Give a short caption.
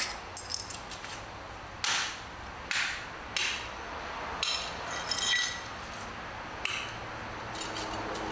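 A hammer strikes a porcelain sink, chipping the ceramic with sharp, irregular knocks.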